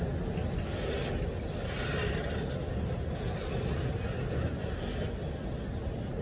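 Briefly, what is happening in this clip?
Freight train cars rolling past on the adjacent track: a steady rumble.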